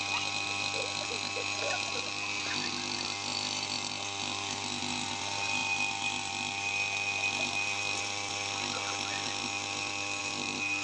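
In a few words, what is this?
brush cutter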